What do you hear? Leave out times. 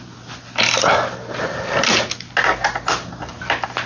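Scattered clicks and clinks of hand tools and metal parts being handled at a motorcycle handlebar clamp.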